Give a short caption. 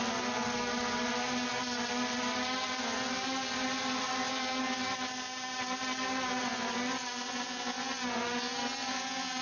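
DJI Phantom 3 Advanced quadcopter hovering just overhead, its four propellers buzzing loudly and steadily, the pitch wavering now and then as the motors correct.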